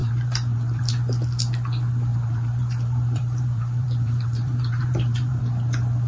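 Soft chewing of sticky mochi ice cream, with many small scattered mouth clicks, over a steady low hum.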